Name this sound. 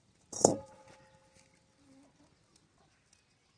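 wok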